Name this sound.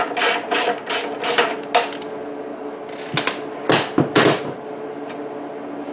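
ratchet wrench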